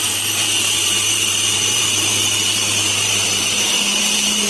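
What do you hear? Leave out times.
Steady machine noise: an electric motor running with a constant high whine over a low hum, unchanging throughout.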